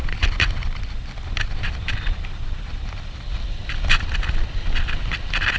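Wind rushing over the microphone as a Specialized Rockhopper 29er mountain bike rolls along a paved road, with irregular clicks and rattles from the bike.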